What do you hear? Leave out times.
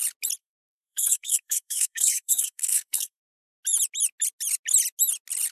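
A pet rat squeaking.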